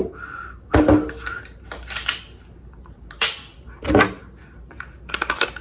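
Glock 9mm pistol being handled to show it is clear: a string of sharp metal clicks and clacks from its slide and parts, the loudest a double clack about a second in, then single clicks spaced through the rest.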